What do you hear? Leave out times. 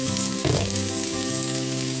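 Onions and garlic sizzling in hot oil in a nonstick frying pan.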